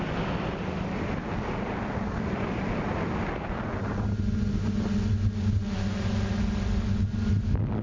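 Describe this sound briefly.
FPV model aircraft's motors and propellers heard from its onboard camera: a steady buzzing hum with wind rushing over the microphone.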